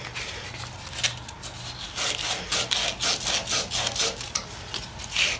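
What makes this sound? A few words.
sanding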